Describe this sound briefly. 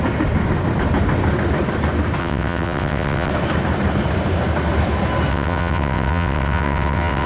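Freight train cars rolling past on the rails, a steady loud rumble.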